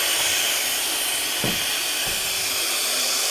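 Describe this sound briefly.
Electric hand mixer whipping egg whites and sugar into meringue in a metal bowl.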